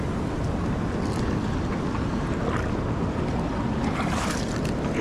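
Ocean surf rushing steadily along the shore, mixed with wind buffeting the microphone.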